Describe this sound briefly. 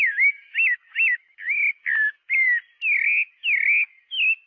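Sabiá-parda thrush singing.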